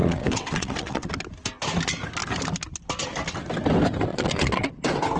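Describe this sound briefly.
Aluminium drink cans, plastic bottles and cartons clattering and scraping against each other and a plastic recycling bin as a gloved hand rummages through them: a constant, irregular stream of knocks and rattles.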